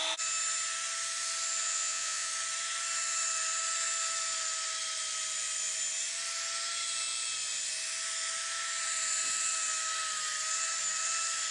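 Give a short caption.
Corded electric drill spinning a sanding disc against a plastic headlight lens, a steady motor whine with the hiss of abrasive on plastic: the 800-grit sanding stage of a headlight restoration.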